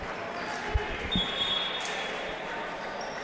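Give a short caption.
A volleyball bouncing on a hardwood gym floor.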